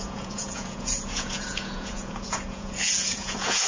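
Baking paper rustling and crinkling as a rolled sheet of puff pastry is unrolled and lifted off it, with two louder rustles near the end.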